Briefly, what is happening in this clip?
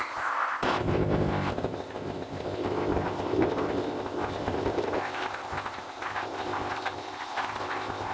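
Motorcycle engine running steadily while riding at road speed, under a constant rush of wind noise.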